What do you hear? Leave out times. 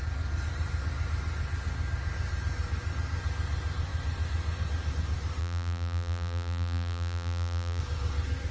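Freight train rolling past: a steady low rumble of cars on the rails.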